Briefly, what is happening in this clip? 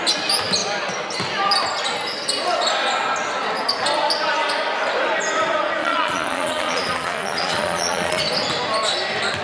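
Basketball game sounds in a gymnasium: many indistinct voices of spectators and players calling out over one another, with a basketball bouncing on the court floor.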